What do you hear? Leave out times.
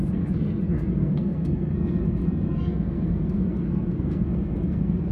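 Inside the cabin of an Airbus A320 taxiing on its engines: a steady low engine rumble with a held hum, without breaks, and faint passenger voices underneath.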